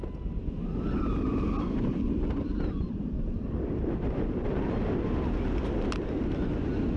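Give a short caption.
Wind rushing over the on-ride camera's microphone as a Bolliger & Mabillard wing coaster train runs through its elements at speed, with the train's steady rumble on the track.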